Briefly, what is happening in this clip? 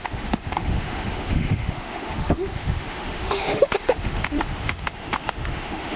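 Loud outdoor background noise, a steady rushing rumble, dotted with scattered sharp clicks and knocks from handling.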